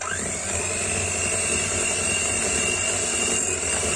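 Electric hand mixer beating whipped cream in a glass bowl: its motor whine rises in pitch as it comes up to speed at the start, then runs steadily.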